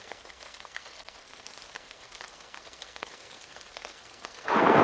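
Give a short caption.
Steady rain hiss.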